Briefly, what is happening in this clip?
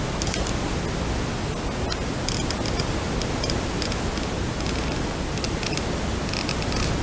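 Plastic syringe being slowly emptied into a plastic bottle cap: scattered faint clicks and short hissy crackles from the plunger and the liquid squirting into the cap, over steady background hiss.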